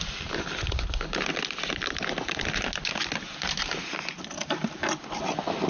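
A food packet crinkling and rustling as it is handled, a dense run of crackles for several seconds.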